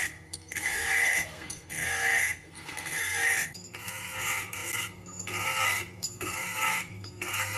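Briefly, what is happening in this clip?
Cast metal brake shoes pressed again and again against a spinning polishing wheel driven by an electric motor.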